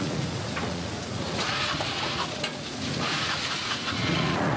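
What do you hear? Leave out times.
Butter and cabbage-and-egg toast patties sizzling on a hot flat-top griddle, with a metal spatula scraping and tapping now and then.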